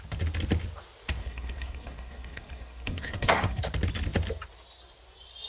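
Wine being tasted from glasses: scattered small clicks and taps of glass and microphone handling over a low rumble, a louder noisy sip about three and a half seconds in, and a short sharp hiss near the end.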